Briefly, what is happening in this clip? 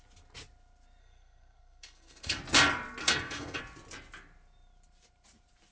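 Footsteps and scattered knocks and clatter.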